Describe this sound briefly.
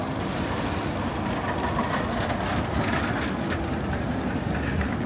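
City street traffic: a steady mix of passing vehicles' engines.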